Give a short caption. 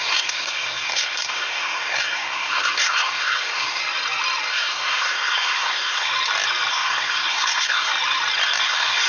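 Steady mechanical workshop noise with a faint low hum, broken by frequent short clicks and knocks.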